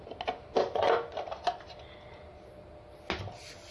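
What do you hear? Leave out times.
Clear plastic case of an N-gauge model tram being handled and opened by hand: scattered faint clicks, taps and rattles of plastic.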